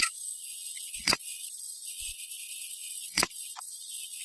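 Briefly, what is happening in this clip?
Computer mouse clicking: five single sharp clicks at uneven intervals, over a faint steady hiss.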